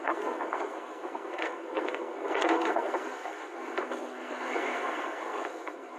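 JCB 3DX backhoe loader digging soil with its rear bucket: the diesel engine runs steadily under a string of sharp clanks and knocks from the boom and bucket, the loudest about two and a half seconds in.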